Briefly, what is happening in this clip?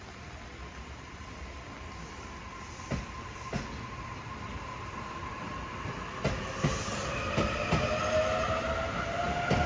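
JR East E259 series Narita Express electric train pulling out and accelerating.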